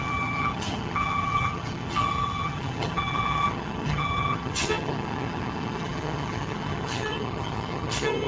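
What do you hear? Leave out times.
Roll-off truck backing up.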